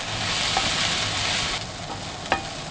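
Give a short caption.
Rice and bacon sizzling as they fry in a metal frying pan, stirred and tossed with a spatula.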